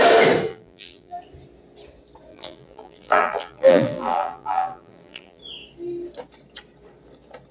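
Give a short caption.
Mealtime sounds of someone eating by hand from a glass bowl: scattered small clinks and knocks of the dish on the table, with a few louder short bursts of handling noise.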